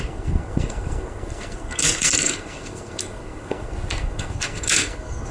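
Plastic letter tiles of an Ekta Word Building game clicking and clattering as they are handled and dropped into the slots of the plastic upright frame, with two louder rattling drops, about two seconds in and again about five seconds in, and lighter clicks between.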